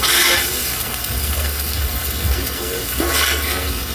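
Bratwurst, peppers and onions sizzling on a Blackstone flat-top griddle, with a metal spatula scraping across the steel plate twice, briefly about a quarter-second in and again about three seconds in.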